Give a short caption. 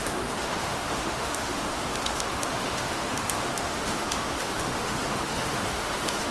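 Steady rain falling on a surface, an even hiss with scattered sharp ticks of individual drops.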